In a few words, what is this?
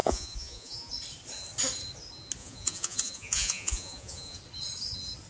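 insect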